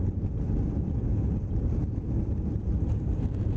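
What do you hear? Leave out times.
Cabin noise of an Airbus A320 rolling out on the runway just after landing.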